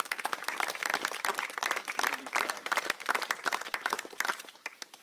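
A small crowd applauding: many hands clapping irregularly, thinning out and dying away near the end.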